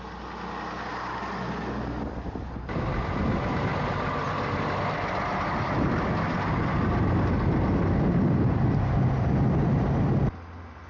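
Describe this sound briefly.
Vintage diesel trucks, old Scanias among them, running past one after another on an asphalt road, engine and tyre noise rising and falling as each goes by. Two long loud stretches of dense noise cut in and out abruptly.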